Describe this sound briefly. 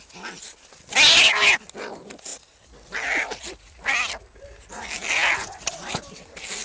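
Two domestic cats caterwauling at each other in a standoff: long, drawn-out howls that waver up and down in pitch.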